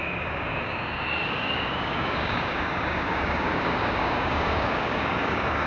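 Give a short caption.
Airbus A319's IAE V2500 turbofan engines spooling up for the takeoff roll.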